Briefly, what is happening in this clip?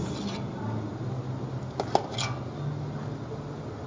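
Metal ladle stirring sauce in an aluminium stockpot, clinking and scraping against the pot's side a handful of times.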